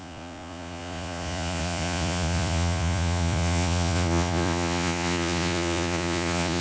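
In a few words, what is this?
diesel train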